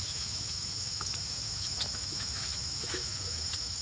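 Steady, high-pitched drone of insects (cicadas or crickets) in forest, with a few faint clicks and rustles.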